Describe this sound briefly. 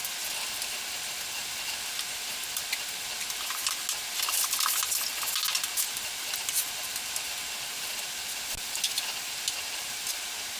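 Books being pulled out, slid and set down on a bookshelf.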